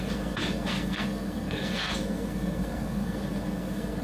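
Fingers rustling through dry curly hair in a few short strokes, with one sharp knock about half a second in, over a steady low hum.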